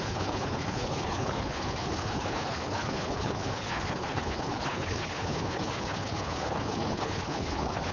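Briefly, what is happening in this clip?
Strong wind buffeting the microphone and rain, over the road noise of a vehicle driving through a severe thunderstorm: a loud, steady rush that never lets up.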